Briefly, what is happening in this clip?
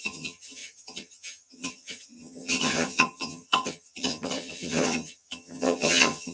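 Metal spoon scraping and knocking against the inside of a metal pressure cooker in irregular strokes, stirring broken wheat (dalia) as it roasts in ghee.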